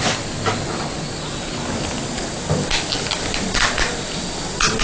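Plastic sterile blister pack of a collagen membrane and bone-substitute kit being bent apart and peeled open by gloved hands: a string of sharp clicks and crackles, one at the start, most of them bunched about three to four seconds in, and two more near the end.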